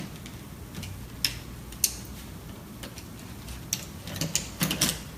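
Light, scattered clicks and taps of small lip colour tubes being picked out and handled, with a small cluster of louder clicks about four and a half seconds in.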